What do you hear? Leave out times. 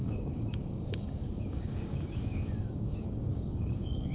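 Summer outdoor ambience on the water: a steady high-pitched insect drone with a few faint bird chirps over a low steady rumble.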